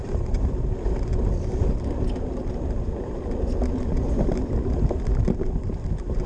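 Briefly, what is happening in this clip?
Cyclocross bike ridden hard over bumpy grass and dirt, heard from a camera mounted on the bike: a steady rumble and rattle from the knobby tyres and drivetrain, with a few sharp clicks and knocks from the bike.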